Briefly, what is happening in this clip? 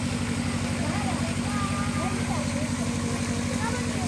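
A steady low engine hum running throughout, with faint voices.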